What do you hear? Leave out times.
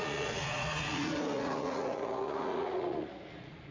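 Two-stroke snowmobile engines running hard across the snow, the pitch climbing as a sled accelerates and sliding down as it backs off.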